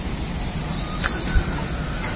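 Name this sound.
outdoor ambience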